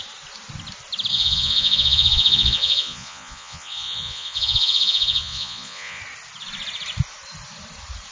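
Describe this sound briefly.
Forest songbirds singing.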